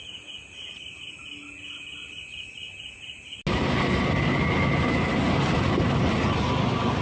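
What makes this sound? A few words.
crickets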